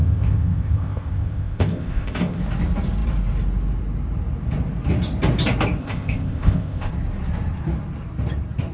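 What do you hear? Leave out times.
Car driving over the Demerara Harbour Bridge, a floating pontoon bridge: steady road rumble with sharp knocks as the tyres cross the deck joints.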